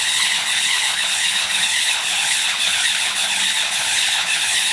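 Honda CB750 four-cylinder motorcycle engine running steadily just after starting, its first run after a rebuild from flood damage.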